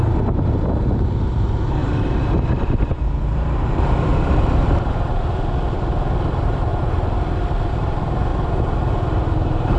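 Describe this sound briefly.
Yamaha SR400's single-cylinder four-stroke engine running while riding, heard from the handlebars with wind rushing past; the engine note rises and falls a little with the throttle.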